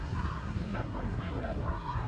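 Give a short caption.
Busy street-market ambience: people talking at and around a food stall over a steady low rumble of motorbike and road traffic.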